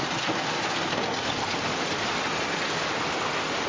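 A dump truck's load of broken concrete rubble sliding out of the tipped bed and tumbling onto the pile: a steady, dense clatter of chunks and grit.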